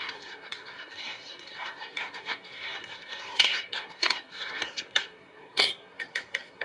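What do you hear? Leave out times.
Metal spoon scraping and clinking on a tawa and against a steel bowl: a run of irregular clinks and scrapes.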